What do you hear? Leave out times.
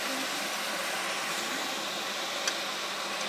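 Chicken pieces sizzling steadily in hot oil in a kadhai on high flame, a continuous hiss while they fry.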